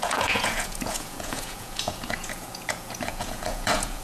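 Small plastic clicks and knocks of multimeter test leads being handled and their plugs pushed into the meter's input jacks, with sharper clicks about half a second in and near the end.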